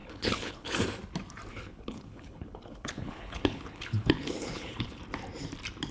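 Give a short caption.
Several people slurping noodles and chewing, with loud slurps of jjajangmyeon and jjamppong noodles again and again between quieter chewing and light clicks.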